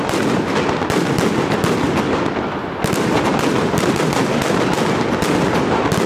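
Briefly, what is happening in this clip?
Mascletà firecrackers and salute shells exploding in a dense, continuous barrage of rapid bangs.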